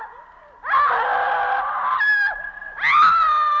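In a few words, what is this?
human scream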